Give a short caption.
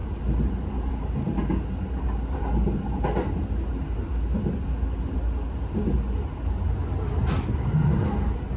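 Passenger train running, heard from inside the carriage.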